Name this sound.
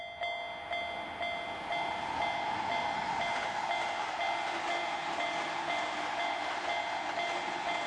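crossing bell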